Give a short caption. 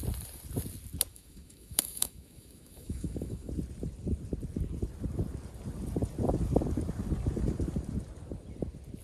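Wind buffeting the microphone in gusts.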